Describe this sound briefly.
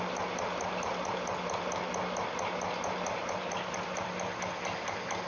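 Home-built yoke-drive gamma Stirling engine running steadily.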